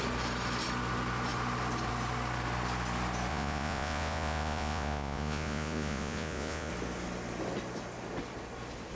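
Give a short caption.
Passenger railroad cars rolling past, their steel wheels clicking over the rail joints.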